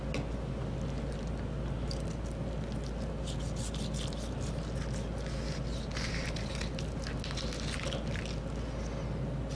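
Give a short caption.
Butcher knife cutting through a roast chicken's leg joint on a wooden cutting board: soft wet squishing of meat and skin.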